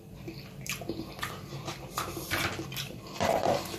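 Plastic food tubs handled on a wooden cutting board: faint scattered ticks and taps, then a louder clatter of knocks near the end as a reused margarine tub is picked up and moved.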